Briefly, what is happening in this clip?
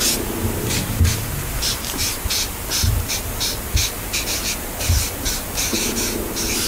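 A large marker scratching and squeaking across sketchbook paper in a run of short, quick strokes. Several dull thumps come in between.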